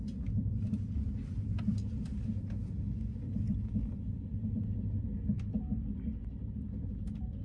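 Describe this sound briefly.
A train running, heard from inside the passenger car: a steady low rumble with a few faint clicks over it.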